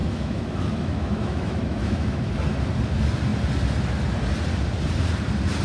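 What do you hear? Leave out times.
Freight cars rolling past close by: a steady low rumble of steel wheels on the rails, mixed with wind on the microphone.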